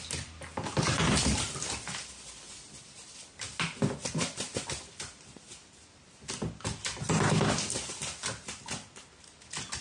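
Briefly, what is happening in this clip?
Crow bathing in a shallow plastic tray of water.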